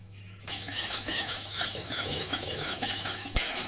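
Flat metal spatula stirring dry split moong dal in a metal wok: the lentils scrape and rattle against the pan as they dry-roast. It starts about two-thirds of a second in and stops near the end with one sharp knock.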